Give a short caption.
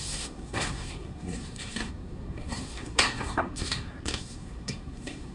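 Paper prop money bills being handled: soft, irregular rustles and flicks of paper as the bills are fanned through and laid down on the table.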